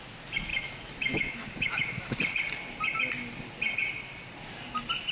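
A bird calling over and over: short, high chirping calls about every two-thirds of a second, starting about half a second in. A couple of faint knocks come in the middle.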